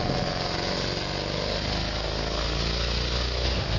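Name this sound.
motorcycle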